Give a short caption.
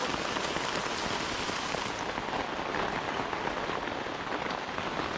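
Steady rain pattering on a plastic shower curtain held overhead, a dense even patter of fine drop taps.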